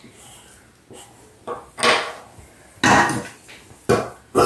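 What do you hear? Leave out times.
A dog barking.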